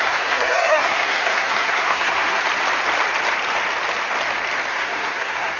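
Audience applauding, a steady clatter of many hands clapping that begins to fade near the end.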